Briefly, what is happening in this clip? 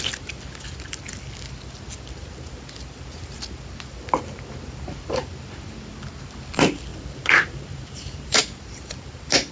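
Glossy slime handled by hand, stretched, squeezed and dropped, giving clusters of short wet pops and crackles with quiet gaps between them.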